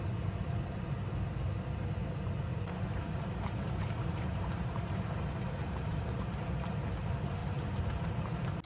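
Kimchi and mackerel stew boiling hard in a stainless pot on a gas stove: a steady bubbling with small pops. It cuts off suddenly about eight and a half seconds in, and a second later there is a single sharp snip of kitchen scissors cutting the kimchi.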